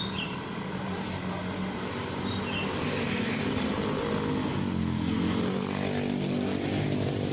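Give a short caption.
Road traffic heard from the roadside: several small motorbikes and scooters pass close by with their engines running over a steady traffic hum.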